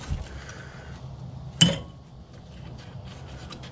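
Steel tools and suspension parts clinking against the front axle beam of a 1960 VW Beetle: a dull thump just after the start, then one sharp ringing metal clink a little under two seconds in, with a few faint ticks.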